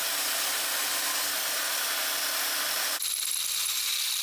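Steel bar for a small bracket being cut, a steady harsh noise with a low hum, which stops abruptly about three seconds in; then a power drill bores a hole through the steel bracket clamped in a vise, its motor whining steadily.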